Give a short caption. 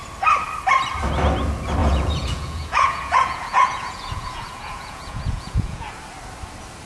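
Livestock and dog sounds.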